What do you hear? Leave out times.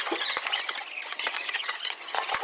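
Metal ladles stirring and scraping in large aluminium cooking pots, a fast, irregular run of clinks and scrapes.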